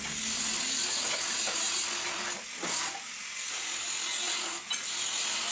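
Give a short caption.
Metal lathe running with a boring bar cutting inside the bore of a cast idler wheel, re-boring its bearing seat: a steady motor and gear hum with a few clicks.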